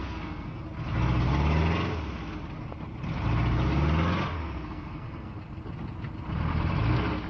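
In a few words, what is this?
car engine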